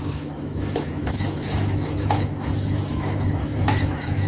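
Hands working soft, steamed rice-flour dough into balls in a steel plate: a few faint, scattered taps and knocks, the loudest about one and a half seconds in, over a steady low hum.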